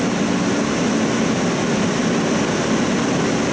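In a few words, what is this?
subway car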